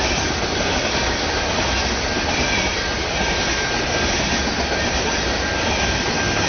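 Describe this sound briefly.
Freight train of loaded covered hopper cars rolling past close by: a steady heavy rumble and clatter of steel wheels on the rail joints, with a faint steady high wheel squeal.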